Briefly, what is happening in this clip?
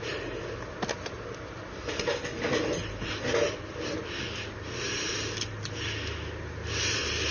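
Hard plastic action figures handled by hand: rustling and a few sharp clicks as plastic parts are turned and a shell piece is fitted.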